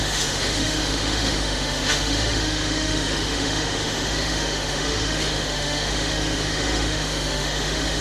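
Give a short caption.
Cat 304 mini excavator's diesel engine running at a steady speed, with a few light clicks over it.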